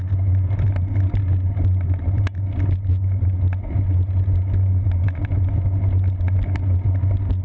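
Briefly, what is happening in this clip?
Loud, steady low rumble of wind and road vibration picked up by a GoPro camera in its housing on a moving bicycle's seat post.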